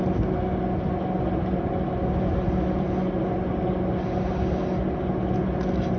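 Microwave oven running with a steady electrical hum while it defrosts frozen chicken, with a faint click or two near the start.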